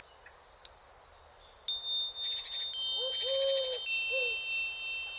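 Four bright metallic chime strikes about a second apart, each ringing on in a high tone, each pitched lower than the last, making a falling sequence. A few soft, lower tones sound beneath them near the middle.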